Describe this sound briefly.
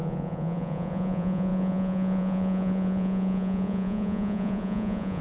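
Sport bike engine pulling under way.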